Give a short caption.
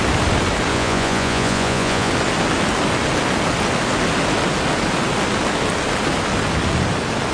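Heavy rain pouring down in a dense, steady hiss.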